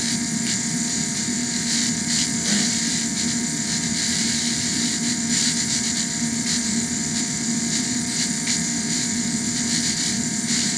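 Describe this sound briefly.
Steady mechanical whirring noise with a constant low hum and a high hiss, finely textured with rapid tiny clicks; the hum tones change just as it ends.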